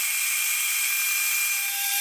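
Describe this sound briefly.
Metal lathe cutting a steel bar: a loud, steady machining noise with a high ring.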